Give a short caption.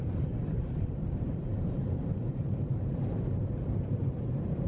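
Airbus A320's jet engines at takeoff thrust, heard from inside the cabin as a loud, steady, low rumble through the takeoff roll and liftoff.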